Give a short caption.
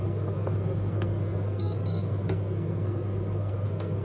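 Induction hob humming steadily.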